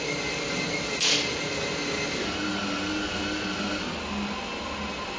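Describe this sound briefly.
DeWalt cordless drill driving a Lil Buddy Mongoose windshield cut-out winder, its motor whining steadily as it reels the cutting line through the urethane.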